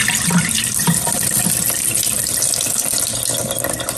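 Dirty water poured from a vacuum mop's wastewater tank, splashing steadily into a kitchen sink and thinning to a narrower stream near the end.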